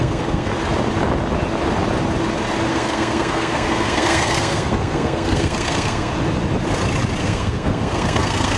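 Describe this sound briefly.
Class 37 diesel locomotive pulling away close by.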